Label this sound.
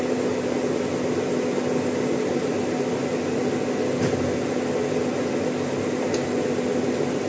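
mechanical hum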